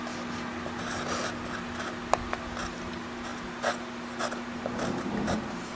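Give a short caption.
Graphite pencil scratching across paper in short drawing strokes, with a few sharp ticks as the tip meets the page, over a steady low hum.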